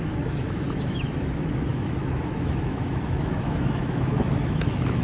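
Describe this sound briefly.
Radio-controlled North Star seaplane's motor droning in flight, a steady low hum that grows gradually louder.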